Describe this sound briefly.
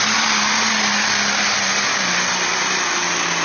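Diesel pulling-tractor engine at full throttle under load, hauling the sled in a loud, steady roar.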